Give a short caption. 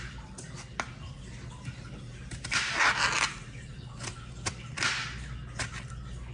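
Kitchen knife cutting strawberries into small pieces: irregular sharp taps of the blade striking the cutting board, with a couple of short slicing scrapes.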